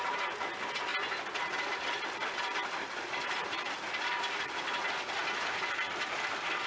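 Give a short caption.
Stone crushing and screening plant running: a steady, dense clatter of rock through the crusher and screens and along the conveyor belts, with a faint steady machine whine.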